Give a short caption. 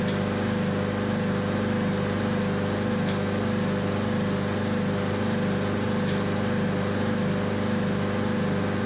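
Vacuum RF body contouring machine running with a steady mechanical hum.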